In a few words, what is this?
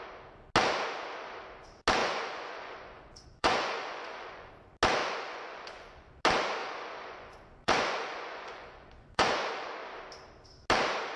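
gunshot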